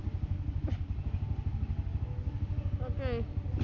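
Small motorbike engine running steadily close by, a low, rapid chugging that holds even throughout. A voice speaks briefly near the end.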